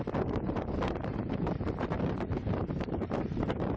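Water rushing steadily and loudly down the spillway of the Nagarjuna Sagar dam through its open crest gates, a dense low-heavy rush, with wind buffeting the microphone.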